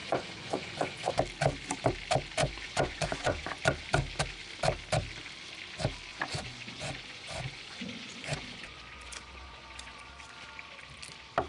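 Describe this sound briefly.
A broad kitchen knife chopping soft leafy greens on a thick round wooden chopping board.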